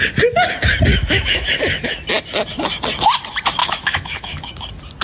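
A person laughing in a rapid string of short bursts that trail off near the end.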